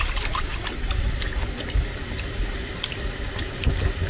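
Hands sloshing and rubbing fish pieces in a glass bowl of water, with scattered small splashes and drips.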